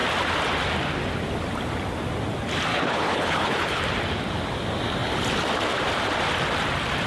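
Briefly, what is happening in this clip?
Aquarium water bubbling and splashing: air from an air stone rising in a dense stream and breaking at the surface, a steady rush that swells and fades irregularly.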